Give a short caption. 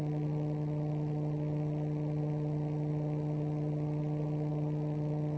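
Steady electrical hum: a low tone with a few higher overtones, unchanging in pitch and level.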